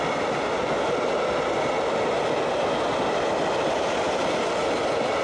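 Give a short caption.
Empty coal hopper wagons of a freight train rolling past at speed: a steady, loud rumble and rattle of steel wheels on the rails.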